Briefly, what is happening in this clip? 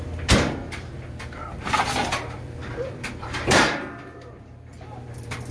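Handling sounds of laundry being loaded into a top-loading washing machine.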